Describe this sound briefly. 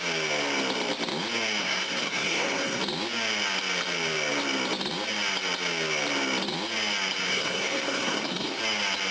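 Yamaha Blaster ATV's air-cooled two-stroke single-cylinder engine running through a break-in heat cycle, its freshly rebuilt motor kept off idle.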